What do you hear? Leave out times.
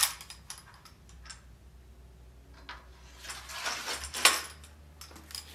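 Metal clinks and scrapes as a steel sword blade and its hilt fittings are handled.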